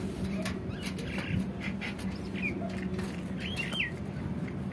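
Rose-ringed parakeet giving a few short, faint chirps, a pair of them close together near the end, with light clicks as it moves about. A steady low hum runs underneath.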